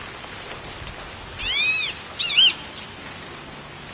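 A high animal call: one arched call that rises and falls, then a quick wavering run of two or three shorter calls, over a faint steady hiss.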